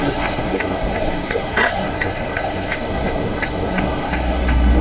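A car's indicator clicking steadily, about three ticks a second, over the low rumble of the engine inside the cabin, with one sharper, louder click about one and a half seconds in.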